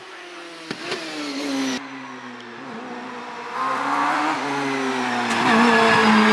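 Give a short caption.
Single-seater hill-climb racing cars at full throttle.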